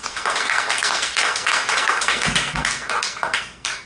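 A small audience clapping, starting about half a second in and dying away just before the end, with two low thumps about two and a half seconds in.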